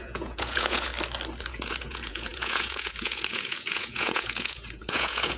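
Clear plastic packaging of Ferrero Rocher chocolates crinkling as it is handled and opened, a steady crackle.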